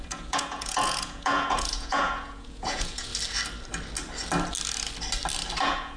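Hand socket ratchet clicking in short rasping strokes as it tightens a 1/4-20 bolt joining aluminium T-slot extrusion sections, with a couple of louder knocks about one and a half to two seconds in.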